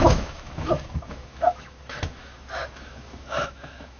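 A thump, then a girl's short gasps and breaths, about five of them spread over a few seconds.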